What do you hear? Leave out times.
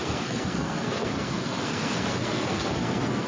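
Sea surf washing and breaking against a rocky shore, a steady rushing noise, with wind on the microphone.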